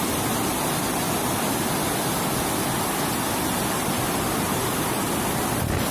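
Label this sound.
river rapids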